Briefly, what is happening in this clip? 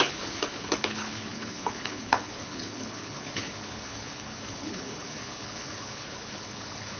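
Chicken gravy sizzling faintly in a pan, stirred with a wooden spatula that scrapes and knocks against the pan.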